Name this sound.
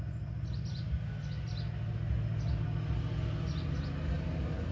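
birds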